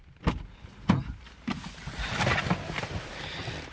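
Rain pattering on a parked car, heard from inside the cabin, with a few sharp knocks about half a second apart in the first two seconds.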